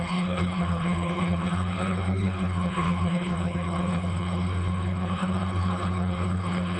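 DJI Phantom quadcopter's electric motors and propellers running steadily, picked up by the camera mounted on the drone: a loud, even multi-tone hum that cuts off suddenly near the end.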